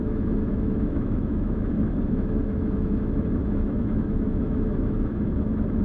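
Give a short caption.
New Holland TX66 combine harvester running steadily under load while cutting wheat, heard from inside the cab: a constant drone with a steady hum.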